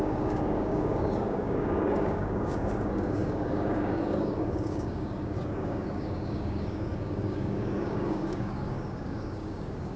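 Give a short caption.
Outdoor ambience.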